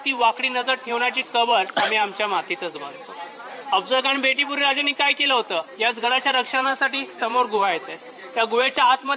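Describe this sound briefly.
A man's voice speaking continuously in Marathi, over a steady high hiss.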